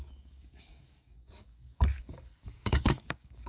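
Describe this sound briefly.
Garlic cloves crushed with a cleaver on a wooden cutting board: a dozen or so irregular sharp knocks and cracks, some in quick pairs, with scraping and rustling between them.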